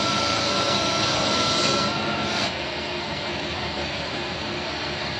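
Utility boom truck's engine running steadily, with a thin high whine over it that cuts off a little over two seconds in, leaving a slightly quieter steady run.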